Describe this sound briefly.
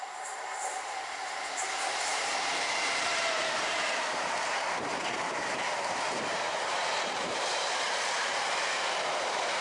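Container freight train passing close by.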